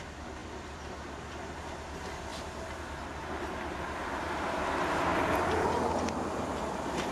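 Small diesel locomotive rumbling steadily as it hauls a caboose and coaches slowly along the track. A car passes close by on the road alongside: its tyre and engine noise swells to the loudest point about two-thirds of the way through, then fades.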